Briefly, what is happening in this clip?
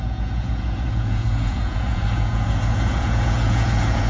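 Great Lakes Central Railroad diesel freight train.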